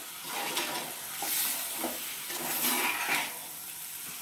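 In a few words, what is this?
stirring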